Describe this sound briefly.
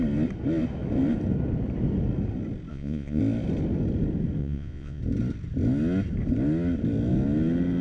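KTM dirt bike engine revving up and down under constant throttle changes while riding off-road.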